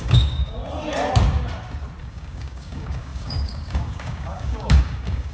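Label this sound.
basketball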